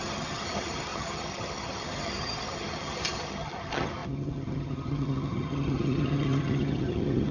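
A taxi's rear door slams shut once, loudly, about three and a half seconds in. After that comes the steady low rumble of the car, heard muffled from inside the closed cabin.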